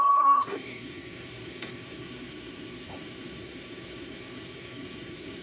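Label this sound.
whistle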